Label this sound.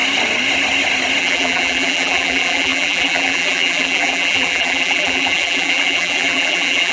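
blender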